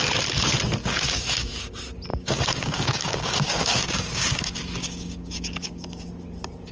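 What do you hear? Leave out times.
Crumpled brown kraft packing paper crinkling as it is pulled back inside a cardboard shipping box.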